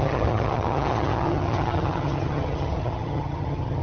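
Road traffic on an expressway below, a steady rumble of passing cars.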